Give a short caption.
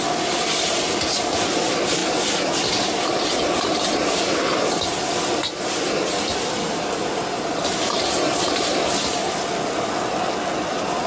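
Food sizzling in a hot wok as it is stir-fried.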